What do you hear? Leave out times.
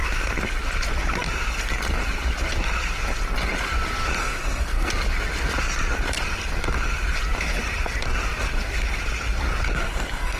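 Kayak paddles dipping and splashing in sea water beside an inflatable kayak, with sharp splashes at irregular moments over continuous water noise and a low rumble on the microphone.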